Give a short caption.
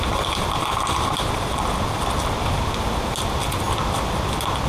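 Light, scattered clicks and ticks of fingers working the tiny metal barrels out of insulated crimp splice connectors.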